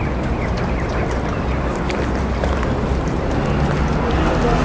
Endoume, Marseille, France - Vallon des Auffes
Harbor at twilight with fishermen birds and boats. ORTF with Oktava Mics.
By Jérome NOIROT & Clément Lemariey - SATIS Dpt University of Provence